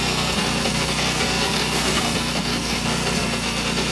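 Portable fire pump's engine idling steadily.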